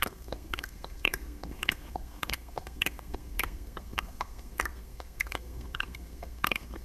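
Close-miked ASMR mouth sounds: quick, irregular wet clicks and crackles, several a second.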